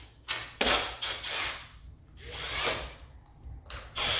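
The keyless chuck of a Milwaukee M18 compact brushless drill being turned by hand and tightened onto an impact socket adapter: several short bursts of rubbing and ratcheting clicks.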